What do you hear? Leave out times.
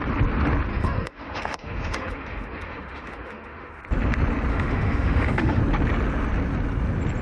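Riding noise from a mountain bike on dirt singletrack as picked up by an action camera's microphone: wind buffeting the mic and tyres rumbling over the trail, with scattered clicks and rattles from the bike.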